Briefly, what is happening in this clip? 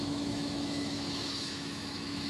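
New Holland CR8.90 combine harvester working in wheat while it unloads grain through its auger into a trailer, with a New Holland T7 tractor running alongside.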